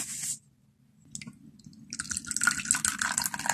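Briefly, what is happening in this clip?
A brief rustle.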